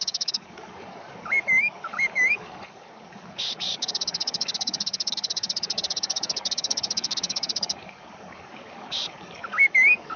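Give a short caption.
Kaso-kaso bird calling in four bouts, each a quick run of four or five short rising, hooked whistled notes. Behind it runs a steady high-pitched buzzing drone that stops and starts several times.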